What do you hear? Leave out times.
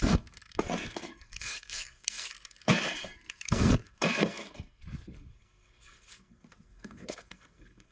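Aerosol spray paint cans hissing in long bursts, with knocks, clinks and scraping in between as cans and paper masking pieces are handled on the board.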